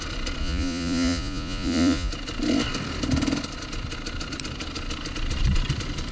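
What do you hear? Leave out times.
2014 KTM 250 XC-W two-stroke dirt bike engine under short, repeated bursts of throttle.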